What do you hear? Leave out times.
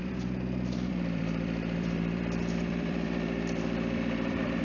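Perkins four-cylinder diesel engine of a Terex 2306 telehandler running steadily, its note shifting slightly a few times, with a few sharp clanks.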